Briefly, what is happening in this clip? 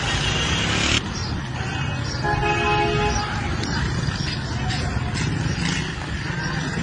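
Street traffic: motorcycle and car engines running in a steady low rumble.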